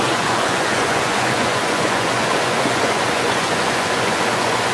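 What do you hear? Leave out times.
Small stream spilling over a rocky cascade into a pool: steady rushing, splashing water.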